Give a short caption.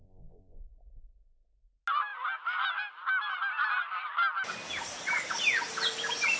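A string of short animal sound clips spliced together, starting with a low rumble and changing abruptly several times.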